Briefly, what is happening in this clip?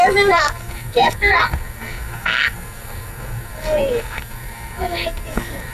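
Children's high-pitched voices in short exclamations and murmurs without clear words.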